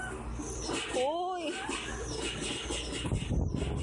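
A baby's short vocal squeal about a second in, rising and then falling in pitch, then a few sharp knocks shortly before the end as a plastic food container is handled.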